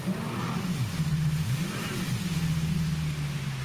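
Jet ski engine running, its pitch rising and falling twice as the throttle is opened and eased off, with a steady drone in between.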